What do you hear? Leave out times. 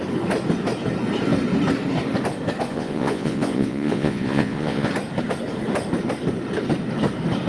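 Passenger coaches of a steam-hauled train rolling past, a steady rumble with quick, irregular clickety-clack from the wheels running over rail joints and pointwork.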